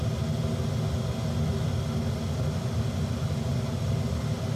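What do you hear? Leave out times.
Gas furnace firing.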